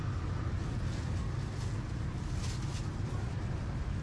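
Steady low rumble of street traffic, with a brief hiss about two and a half seconds in.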